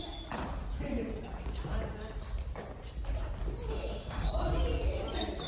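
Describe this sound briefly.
Badminton rally in a large hall: a few sharp racket-on-shuttlecock hits with hall echo, among repeated short squeaks of sneakers on the wooden court.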